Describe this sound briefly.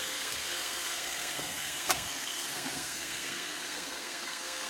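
Roomba robot vacuum running with a steady whir.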